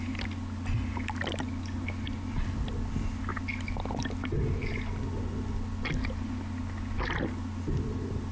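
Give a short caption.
Muffled underwater sound picked up through an action camera's housing while freediving: a steady low hum with scattered small clicks and crackles and a few soft knocks.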